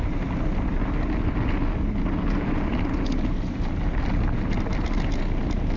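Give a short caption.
Wind buffeting the microphone of a camera on a mountain bike descending a trail, with tyre noise and the bike's knocks and rattles over rough ground.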